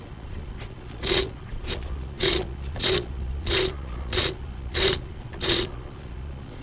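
Short rasping strokes, about three every two seconds, as the 7x mini lathe's spindle and 4-jaw adapter plate are turned in steps against a dial test indicator, over a low steady hum.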